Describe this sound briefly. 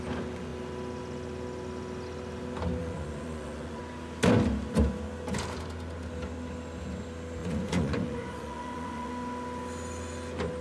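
New Holland L220 skid steer's diesel engine running steadily while the loader arms lift and lower the bucket, with sharp knocks now and then.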